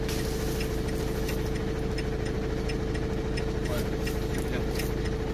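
Renault van's engine idling steadily, with a light regular ticking over it.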